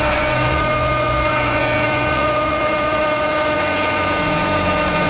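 A motor running steadily: a hum of several fixed tones over a low, uneven throb, whose pitch steps up about two-thirds of the way through.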